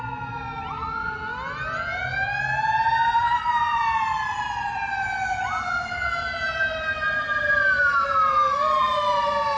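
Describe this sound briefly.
Fire truck sirens wailing, with two or more rising and falling sweeps overlapping and a slowly falling tone beneath them. They grow louder as the truck approaches.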